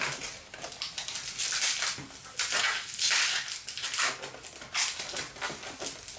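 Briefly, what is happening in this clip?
Inflated latex 260 modeling balloon squeaking and rubbing under the hands as it is twisted into two small pinch-twist bubbles, in an uneven run of squeaks and rubs.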